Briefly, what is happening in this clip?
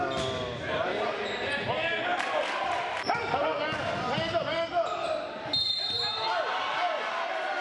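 Live basketball game sound in a school gym: a ball bouncing on the hardwood court among players' and spectators' shouting voices, echoing in the hall.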